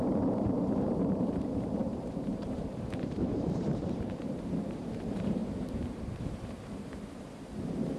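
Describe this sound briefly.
Thunder rumbling loudly over steady rain.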